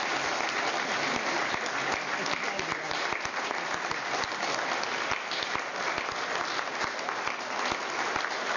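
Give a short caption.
Audience applauding.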